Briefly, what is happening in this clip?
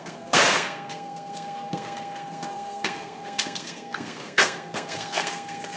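Scattered knocks and clicks of handling noise as the camera is carried and tools are picked up and set down.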